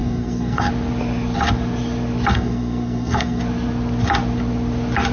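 Chef's knife chopping red bell pepper on a wooden cutting board: single sharp knocks about once a second, over a faint steady hum.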